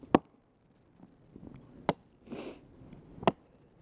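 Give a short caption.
Gransfors Bruks small forest axe striking a snow-covered log one-handed, six sharp chops, the first four close together and two more after short pauses. The strikes sound hard, which the chopper likens to smacking glass, with the axe bouncing off the wood.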